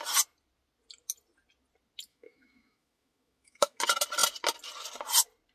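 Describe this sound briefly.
Close-up eating sounds of a Dairy Queen cookie Blizzard, a plastic spoon scraping the paper cup and crunching.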